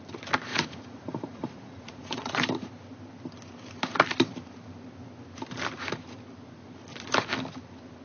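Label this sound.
binder pages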